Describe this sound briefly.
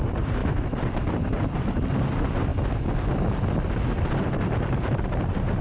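Heavy wind noise on the microphone of a motorcycle ridden at road speed, with the motorcycle's engine running steadily underneath.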